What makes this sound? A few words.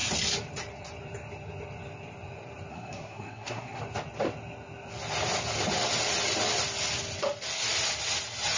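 water tap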